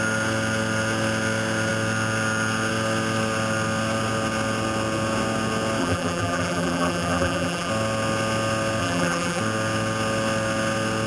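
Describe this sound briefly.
Nanolight trike's small engine and pusher propeller running at steady power in flight: one even drone that holds its pitch.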